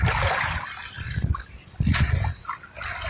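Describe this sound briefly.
Shallow pond water sloshing and trickling around a wet cast net as it is gathered and held by hand.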